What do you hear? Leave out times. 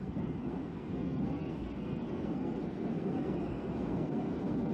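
Tokyo Metro Ginza Line subway train pulling out of the platform.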